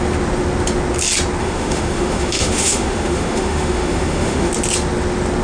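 Scissors cutting a sheet of pattern material along a drawn line, in three short runs of snips about a second and a half apart.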